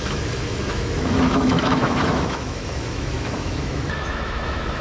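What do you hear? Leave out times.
Takeuchi excavator's engine running under load as its bucket digs and scrapes through riprap rock and mud.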